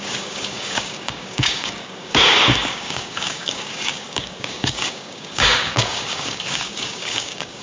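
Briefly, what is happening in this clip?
Hands kneading a sticky, butter-rich bread dough on a bamboo cutting board: wet tearing and squishing as the dough is stretched and pulled apart, with a few sharp knocks as it hits the board. This is the stage where the butter is worked in and the dough's gluten is rebuilt.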